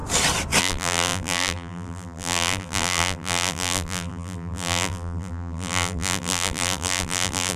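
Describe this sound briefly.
Curved hand pruning saw cutting through the trunk of a dead birch tree in quick, even strokes.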